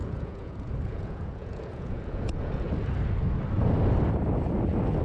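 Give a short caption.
Wind on a GoPro Hero8's microphone on a fast-moving bicycle.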